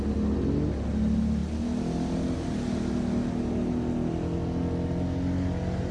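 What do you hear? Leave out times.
ATV engine running hard through deep water on a flooded trail, revs rising and falling repeatedly, with water spraying and splashing from the tyres.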